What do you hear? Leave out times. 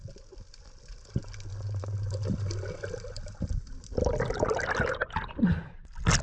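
Underwater sound picked up by a diver's camera while spearfishing on a reef: muffled water movement and bubbling, with recurring low hums and scattered clicks.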